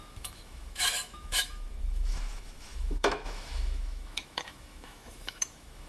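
Ceramic dishes and utensils being handled on a table: a few light clinks and taps, with a sharper knock about halfway through and a low rumble in the middle.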